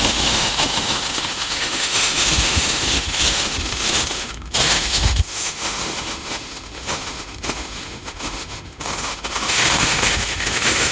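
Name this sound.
aluminium foil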